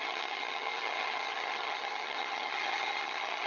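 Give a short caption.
Liebherr mobile crane's diesel engine running steadily while it swings a heavy load, heard through a small speaker with almost no bass.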